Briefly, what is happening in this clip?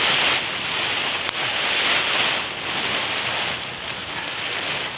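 Emergency survival blanket of thin foil-coated plastic crinkling and rustling as it is unfolded and wrapped around the body, a dense crackling rustle that swells and eases as it is handled.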